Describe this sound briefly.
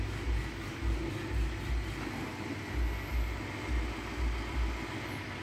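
Overhead crane travelling along its rails with a diesel engine hanging from the hook.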